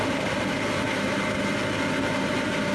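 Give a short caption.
A golf cart driving along: a steady motor hum with the rumble and rattle of the cart rolling, loud and unchanging.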